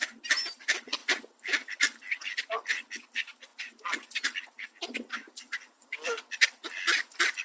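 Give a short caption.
Canada geese and mallard ducks feeding together, giving honks and quacks among many short, sharp clicks and rustles.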